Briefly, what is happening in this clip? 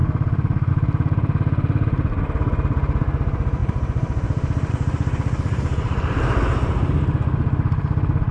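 Royal Enfield single-cylinder motorcycle running under way in traffic, its exhaust note steady and low.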